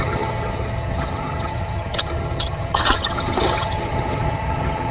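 Wind rumbling on the microphone over a faint steady hum of nearby construction machinery, with a few short clicks and knocks between about two and four seconds in, the loudest about three seconds in.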